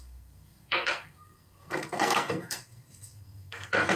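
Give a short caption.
A run of short plastic knocks, clicks and scrapes as the embroidery hoop is unclipped and lifted off an embroidery machine's carriage and the embroidery unit is handled.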